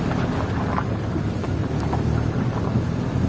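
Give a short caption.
Vehicle riding a rough, rocky unpaved road, heard from inside the cabin by an open window: steady engine and road noise with a few faint rattles.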